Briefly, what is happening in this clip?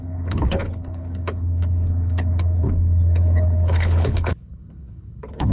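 A cordless power tool run in short bursts, its pitch rising and falling, among metal clicks and knocks from work on the car's underside.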